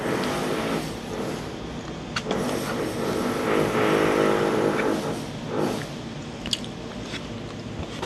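Close-miked eating sounds: chewing a mouthful of pasta, with a metal spoon clicking and scraping against a plastic takeaway container a couple of times. Under it runs a droning sound that swells and fades, loudest around the middle.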